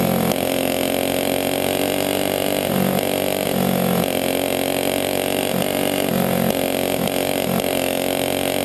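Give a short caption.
Single-cylinder flathead kart engine running at high revs under racing load, heard from on board; its steady note sags slightly and climbs back several times through the lap.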